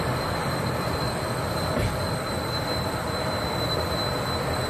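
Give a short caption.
Sit Charoen Kan Chang tracked combine harvester's diesel engine running hard, with the steady high whistle of its turbo blower over it, as the machine drives down the loading ramps off the truck.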